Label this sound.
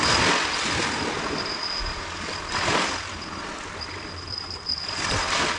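wind and surf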